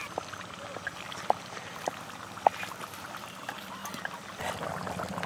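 Luchi frying in hot oil in an iron pan over a wood fire: a steady bubbling sizzle, with a few sharp clicks over it.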